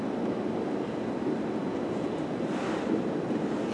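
Steady room noise in a lecture hall: an even hiss with no distinct events.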